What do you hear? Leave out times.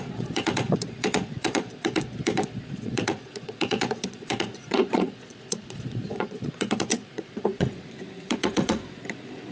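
Hand tools cutting a joint in a pine frame held in a bench vise.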